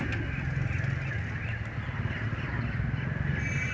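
Outdoor bird sounds: faint chirping over a steady low rumble, with a sharp click just after the start and a weaker one a moment later.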